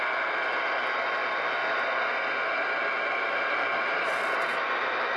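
Steady static hiss from the Galaxy DX-959B CB radio's receiver, sitting on channel 19 with no station coming in.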